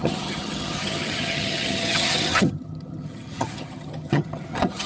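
Lada Granta's electric front window motor running, a steady whir for about two and a half seconds that stops abruptly with a clunk as the glass reaches the end of its travel. A few sharp clicks follow.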